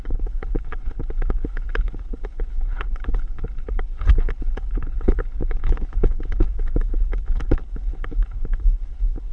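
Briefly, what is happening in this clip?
Mountain unicycle rolling down a rocky dirt singletrack, heard through the camera housing: a constant low rumble with a steady stream of irregular small knocks and rattles as the tyre runs over stones and bumps.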